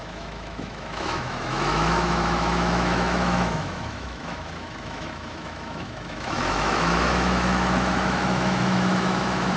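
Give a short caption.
1989 John Deere 310C backhoe loader's four-cylinder diesel engine running.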